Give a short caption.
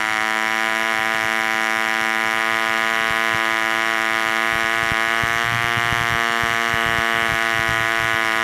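Super Hurricane 24 vintage two-stroke spark-ignition model engine running flat out on a 10x6 propeller at about 7,000 RPM: a loud, steady, high buzz with a slight waver in pitch.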